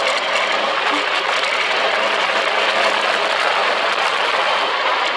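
Dune buggy driving over sand dunes: a steady rush of engine and wind noise on an open, exposed microphone, with no distinct engine pitch.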